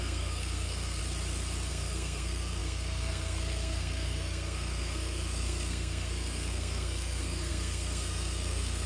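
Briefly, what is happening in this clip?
Engine-driven high-pressure washer with a 22 HP Japanese engine and a 350 bar pump, running steadily under load, with the hiss of the high-pressure water jet over the engine's even hum.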